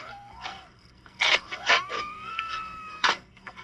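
A faint, muffled high-pitched cry: a short wavering call early on, a few sharp knocks, then one long held cry that ends with a sharp click near the end.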